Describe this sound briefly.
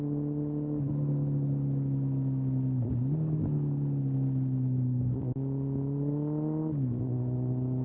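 2013 Kawasaki Ninja ZX-14R's inline-four engine through Yoshimura mufflers, under way.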